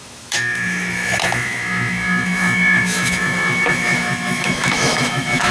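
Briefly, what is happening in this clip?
Handling rustles and a click.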